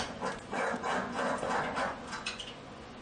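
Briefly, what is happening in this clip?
Scattered clicks, clinks and scraping from metal burner parts and tools handled on a stainless-steel gas cooktop.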